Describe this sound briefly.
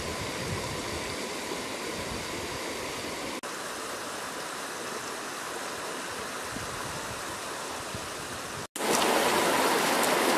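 Shallow river running over rocks in small cascades, a steady rush of water.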